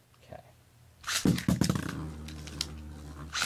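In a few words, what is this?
spinning top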